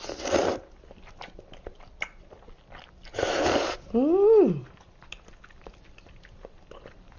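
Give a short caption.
Close-miked eating of noodles and spicy stir-fried octopus.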